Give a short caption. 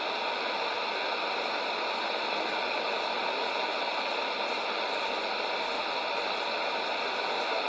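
Steady shortwave hiss and static from a Sony ICF-2001D receiver tuned to 7265 kHz in upper-sideband mode, the weak broadcast lost in the noise.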